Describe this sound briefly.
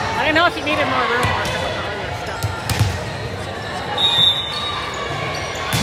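Volleyball game sounds in a gym: the referee's whistle blows short blasts several times, the ball is struck with sharp smacks, and players and spectators call out and cheer over steady crowd chatter.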